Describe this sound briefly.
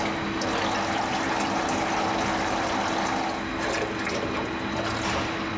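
Automatic transmission fluid pouring in a stream from the edge of a loosened Ford Ranger 6R80 transmission pan, over a steady machine hum.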